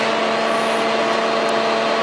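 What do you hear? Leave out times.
A machine running steadily: a constant hum with several held pitches over a noisy whir, with a few faint ticks.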